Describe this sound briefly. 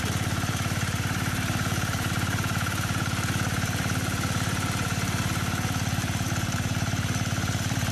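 Massey Ferguson garden tractor's engine running steadily as the tractor drives through snow.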